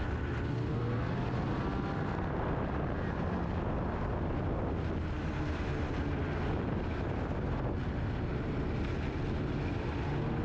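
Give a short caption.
Snowmobile engine running while the sled is ridden, its pitch rising and falling again and again as the throttle is opened and eased, with wind rushing over the microphone.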